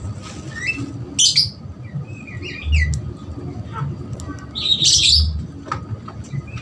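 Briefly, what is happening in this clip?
Javan mynas calling.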